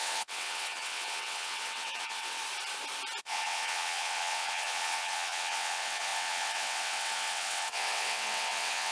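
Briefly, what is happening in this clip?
TECO tower corn dryer's fans and burner running: a steady rush of air with a steady whine through it, cutting out briefly a few times.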